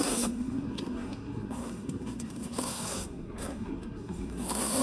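A person slurping instant cup noodles from chopsticks: three slurps of about half a second each, with a few small clicks between.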